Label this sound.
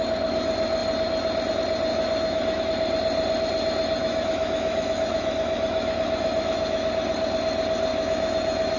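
locomotive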